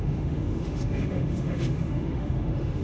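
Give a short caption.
Steady low road and engine rumble heard from inside a moving car's cabin.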